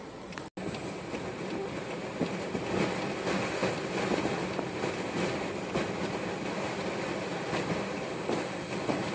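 Blizzard wind blowing hard across the microphone: a steady rumbling rush broken by frequent short crackling gusts. The sound cuts out for an instant about half a second in.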